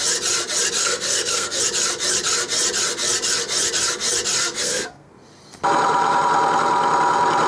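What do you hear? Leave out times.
Hand file rasping in repeated strokes across a metal locomotive buffer beam, filing the rivet heads down flush.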